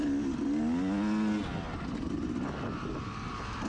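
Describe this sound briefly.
Two-stroke Yamaha YZ250X dirt bike engine, heard from the rider's own bike, running continuously under trail riding, its pitch rising and falling again and again as the throttle is worked on and off.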